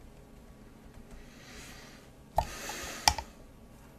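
Two sharp computer-mouse clicks about 0.7 s apart, a little over halfway through, with a brief hiss between them, as when a piece is moved in an online chess game. Otherwise near silence.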